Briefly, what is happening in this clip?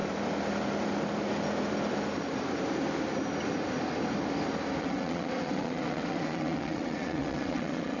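Motorcycle engine running under way with wind noise rushing over the microphone.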